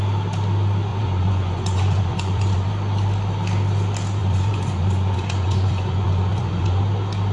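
A steady low hum runs throughout. Over it, light crinkles and taps of foil-backed origami paper being folded and creased by hand cluster from about one and a half to five and a half seconds in.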